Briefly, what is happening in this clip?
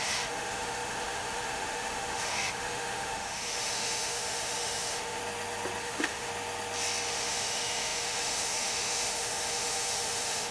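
Electric belt-and-disc sander running with a steady motor hum. In several stretches a harsher hiss rises over the hum as small cast pewter pieces are pressed against the spinning sanding disc, grinding the prongs about a millimetre thinner.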